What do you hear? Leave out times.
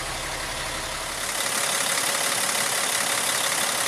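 International 8100 day cab's Caterpillar diesel engine idling steadily.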